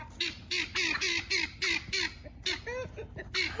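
Farm fowl squawking in a rapid run of short, harsh calls, about four a second. Near the end comes a longer, louder call that falls in pitch.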